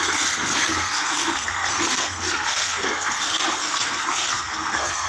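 Ayrshire cows munching fresh-cut berseem (Egyptian clover): a steady crunching and rustling as they pull and chew the green fodder.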